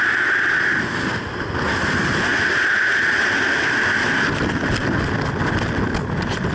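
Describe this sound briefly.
Rushing wind on a skydiver's helmet camera: a steady whistling roar in freefall, turning rough and fluttery as the parachute deploys.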